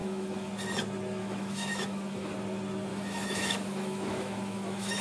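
Band saw motor running with a steady hum while its blade cuts through pangas catfish into steaks. Four short rasping cuts come about a second apart.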